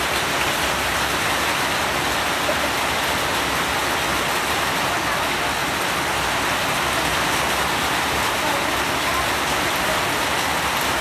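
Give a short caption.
Steady rain falling: an even, unbroken hiss that keeps the same level throughout.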